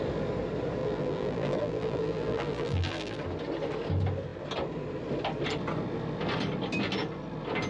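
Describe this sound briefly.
Metal clinks and knocks from a wrench and tools worked against the fittings of a steel shaft-sinking bucket, coming in scattered clusters with a couple of dull thuds, over a steady machine hum.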